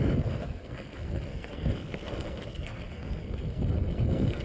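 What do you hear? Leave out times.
Wind buffeting the microphone of a skier's camera on the move downhill.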